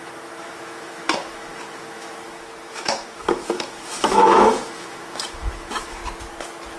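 Light knocks and clicks of particleboard shelf panels being handled and fitted together, with a louder brief scrape a little past halfway, over a faint steady hum.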